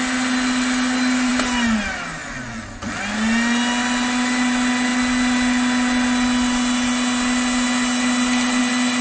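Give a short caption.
Panasonic mixer grinder's motor starting and running steadily as it blends a protein shake with water and ice cubes in its steel jar.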